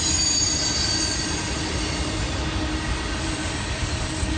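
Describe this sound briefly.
Freight train rolling past with a steady rumble of wheels on rail.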